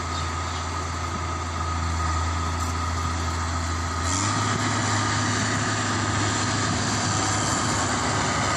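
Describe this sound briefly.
New Holland 8070 combine harvester's diesel engine running steadily with a low drone.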